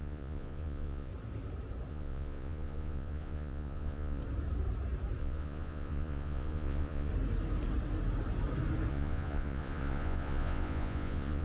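City street traffic: a steady vehicle rumble that grows louder over the second half as a vehicle approaches.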